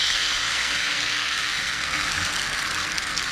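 Dosa batter sizzling in a steady hiss as it is ladled onto a hot, oiled dosa pan.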